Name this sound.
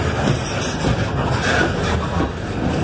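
freight train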